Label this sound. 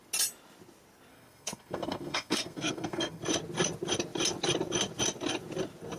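vise screw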